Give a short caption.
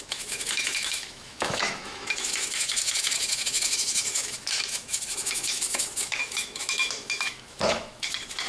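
Cleaning the parts of a derusted Stanley No. 113 compass plane by hand.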